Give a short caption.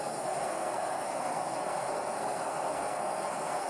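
Propane torch burner firing a small 5-inch crucible furnace, a steady, loud rushing noise that keeps the sterling silver melt at heat for pouring.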